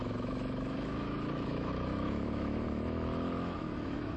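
Motorcycle engine running steadily while riding along a dirt road, heard from on board the bike. The engine note climbs slightly, then drops near the end.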